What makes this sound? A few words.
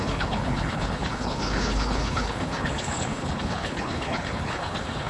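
outdoor ambience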